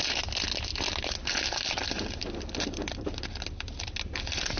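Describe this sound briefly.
Wrapper of a Donruss football card fat pack being torn open and crinkled by hand.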